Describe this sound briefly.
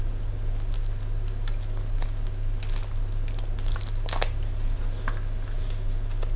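Chewing and biting into salt-and-chili grilled shrimp, with scattered crunches and sharp clicks as shrimp shells are cracked and peeled by hand, over a faint steady low hum.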